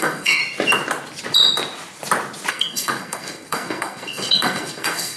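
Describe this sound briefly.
Table tennis rally.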